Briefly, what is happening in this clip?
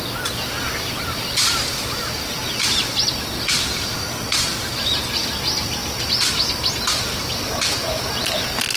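Outdoor ambience.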